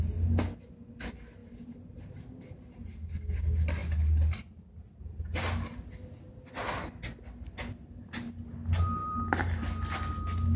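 Damp concrete mix being scooped by hand and with a hand scoop out of a plastic tub and dropped into a steel block mold: scattered short scrapes and soft knocks. A faint high tone comes and goes near the end, over a low hum that rises and falls.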